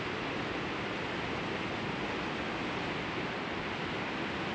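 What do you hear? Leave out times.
Whitewater of a fast mountain river rushing over boulders in rapids: a steady, loud, unbroken rush of water.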